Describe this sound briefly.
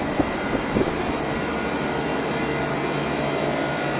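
A 35 kW heat pump running, with the steady drone and hum of its inverter-driven Panasonic Sanyo hermetic scroll compressor and condenser fans.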